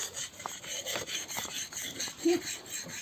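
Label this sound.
knife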